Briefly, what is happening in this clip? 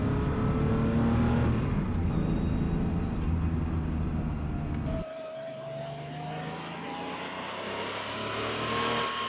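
1986 Porsche 911 Carrera 3.2's air-cooled flat-six being driven hard, its pitch rising through each gear and dropping back at the shifts several times.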